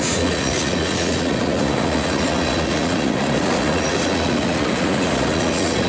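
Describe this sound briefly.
Freight train tank cars rolling past close by at speed: a steady, loud rumble of steel wheels on the rails, with scattered sharp clicks.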